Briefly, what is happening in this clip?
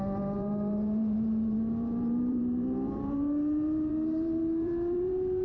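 Big motorcycle's engine under acceleration, its note rising steadily.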